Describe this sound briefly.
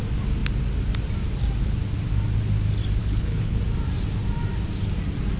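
Outdoor ambience of insects calling steadily in high-pitched pulses over a low rumble.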